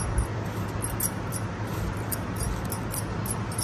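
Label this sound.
bangles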